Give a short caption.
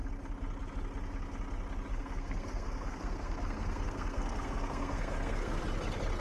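Diesel engine of a 1975 Ford 550 tractor-loader-backhoe running steadily while the machine works, with two brief breaks.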